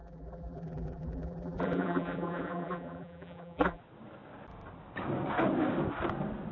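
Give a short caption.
Skateboard wheels rolling on concrete, broken several times by sharp clacks of the board popping off and landing back on the ground.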